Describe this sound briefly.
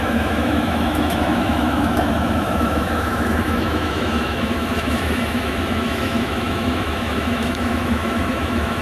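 Chinese 5 kW 12-volt diesel air heater, warmed up and running steadily: an even rushing hum from its combustion blower and burner over a low drone.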